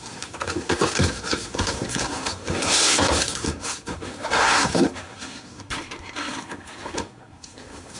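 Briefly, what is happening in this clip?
Cardboard box being handled and opened on a wooden shelf: rustling and scraping of cardboard with irregular knocks.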